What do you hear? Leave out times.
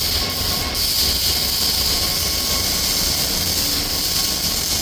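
MIG (wire-fed gas metal arc) welding arc from a Megmeet welding machine, burning steadily without a break as a bead is laid.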